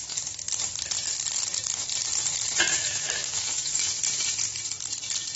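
Mustard seeds sizzling and crackling in hot oil in a nonstick frying pan, a dense run of tiny pops.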